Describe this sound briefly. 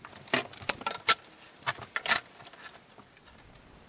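A dozen or so irregular sharp clicks and clacks as a steel bar clamp's sliding jaw is set on its bar and snugged against a wooden rail and post, with wood knocking in between.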